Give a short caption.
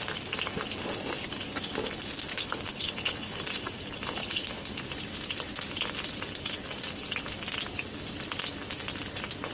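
Meat frying in a small pan on top of a wood-burning tent stove.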